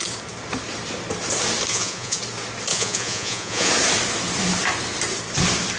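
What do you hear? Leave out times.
Scattered small clicks and knocks of things being handled.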